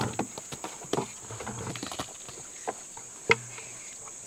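Vegetable and fruit scraps tumbling out of a plastic bucket and thudding onto the dirt at the start, then scattered knocks as pigs root and eat among them. A steady high insect buzz runs underneath.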